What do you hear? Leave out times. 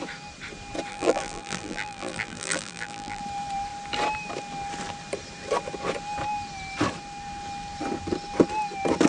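Minelab GPX 6000 gold detector's steady threshold tone with small wobbles as the coil is swept over hot, ironstone-rich ground: the warbles are ground noise, not a target signal. Scattered light clicks and scuffs run under it.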